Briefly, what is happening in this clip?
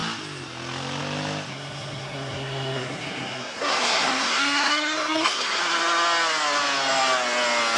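Racing motorcycle engines at full race pace, one bike after another, with the revs rising and falling repeatedly as the riders brake into corners and accelerate out.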